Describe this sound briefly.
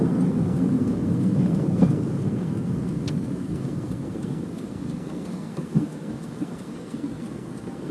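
Steady engine and road noise of a small car, heard from inside the cabin while driving. The noise dies down as the car slows in traffic.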